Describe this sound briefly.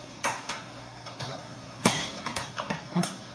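Scattered small clicks and knocks of hands working the brass quick-connect fittings of a mini-split outdoor unit: dust caps coming off and the line set's copper end being brought up to the fitting.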